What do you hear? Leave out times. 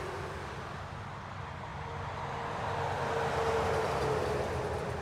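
Semi-trailer trucks driving past on a motorway one after another: engine and tyre noise swells up and fades away with each pass.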